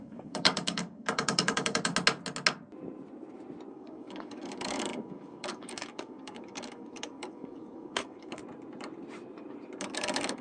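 A ratchet wrench clicking in two quick runs about half a second in. Then scattered metal clicks and knocks as the brake shoes are worked off a drum brake backing plate, and another fast run of clicks near the end.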